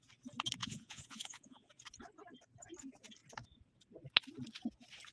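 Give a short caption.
Purple glitter slime being squeezed, kneaded and stretched by hand, giving faint, irregular squishy clicks and crackles.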